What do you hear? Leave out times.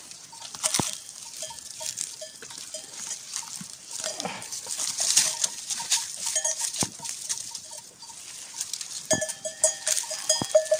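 Bells on a grazing flock of sheep clanking on and off as the animals move and feed, with faint clicks of hooves and cropping.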